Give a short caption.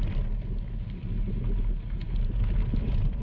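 Wind buffeting the microphone of a bicycle-mounted action camera, with the bicycle's tyres crunching over a gravel trail in scattered sharp clicks and rattles.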